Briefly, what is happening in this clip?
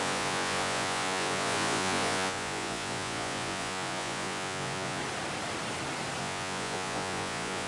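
Steady rush of garden waterfalls cascading over rocks into pools.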